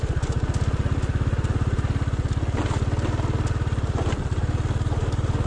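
Motorcycle engine running steadily as it rides along a rough gravel dirt track, with a fast, even chugging pulse. A few knocks and crunches come from the tyres on the loose stones.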